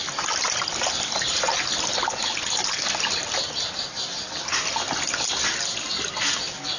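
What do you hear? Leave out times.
Hands washing raw mutton pieces in a plastic bucket of water: continuous splashing and sloshing, with a few sharper splashes along the way.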